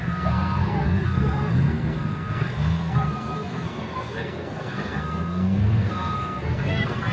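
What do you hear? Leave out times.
Several old cars' engines running and revving as they push a giant ball across a grass field, their pitch rising and falling.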